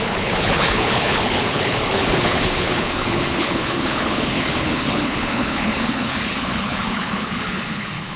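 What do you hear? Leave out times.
Paris Métro Line 11 MP73 rubber-tyred train running and slowing down.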